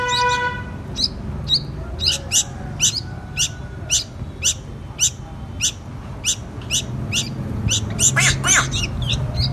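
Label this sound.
bulbul chicks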